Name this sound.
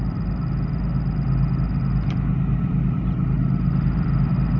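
freight train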